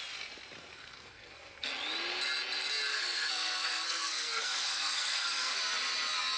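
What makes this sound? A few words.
angle grinder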